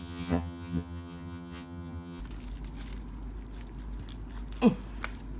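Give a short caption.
A few faint clicks and knocks of small plastic parts being handled as an ABS front sight is worked into its slot on a Roni Gen2 conversion kit; the sight is not lining up with its slot.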